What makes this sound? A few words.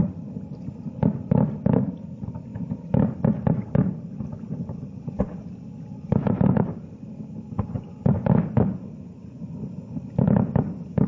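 fireworks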